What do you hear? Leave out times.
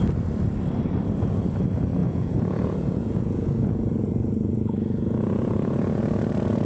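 Automatic scooter engine running while riding at road speed, with wind rushing over the microphone.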